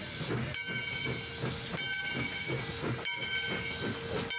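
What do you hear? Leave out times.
Valley Railroad No. 40, a 2-8-2 Mikado steam locomotive, blows its three-chime Texas & Pacific whistle in three long blasts.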